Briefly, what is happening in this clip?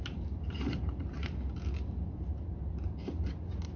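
Irregular small plastic clicks and knocks as a single wall switch and its plastic cover plate are handled, pressed and screwed into a surface-mounted switch box, over a steady low hum.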